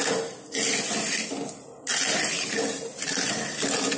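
Wooden spatula stirring and scraping undissolved sugar crystals in water around a nonstick kadai, in several gritty strokes, while the sugar is being dissolved for syrup.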